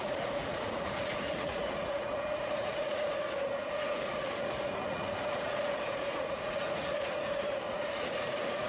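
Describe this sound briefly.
Freight train autorack cars rolling steadily past: the continuous rumble and clatter of steel wheels on the rails, with a steady whine running through it.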